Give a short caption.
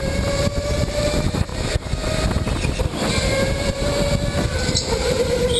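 Electric go-kart motor whining while the kart is driven hard, over a heavy low rumble from the kart and the onboard camera.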